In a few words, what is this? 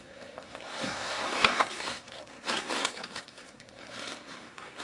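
packaging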